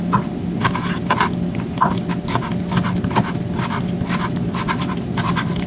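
Kitchen knife chopping soft roasted aubergine on a plastic cutting board: faint, quick taps of the blade against the board, several a second, with one sharper knock about one and a half seconds in.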